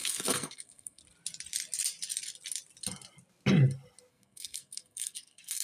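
Costume jewellery chains, beads and metal bangles jangling and clinking in short scattered bursts as hands rummage through a pile on a table. A single brief, louder, low-pitched sound comes a little past halfway.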